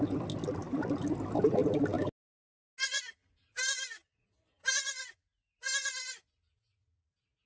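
Rushing water noise that cuts off suddenly about two seconds in, followed by four short bleats, each about half a second long and about a second apart.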